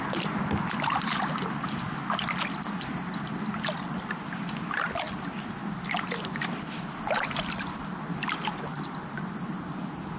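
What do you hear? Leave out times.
Kayak paddle strokes in calm water.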